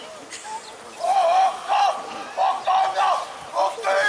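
A rugby team of young men chanting a haka in unison: after a quieter first second, the group shouts five or six short, forceful phrases in a steady rhythm.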